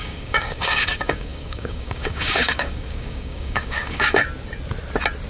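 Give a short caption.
Metal spatula chopping a thick egg omelette on a steel plate, its edge scraping and clicking against the metal plate in irregular strokes.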